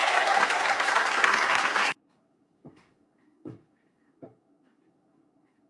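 Audience applauding and cheering, cut off abruptly about one and a half seconds in; then near quiet with three soft thumps.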